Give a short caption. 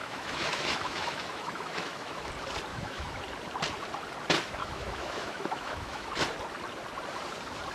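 Steady rush of a small stream running through snowy woods, with scattered rustles and knocks of outdoor gear being handled.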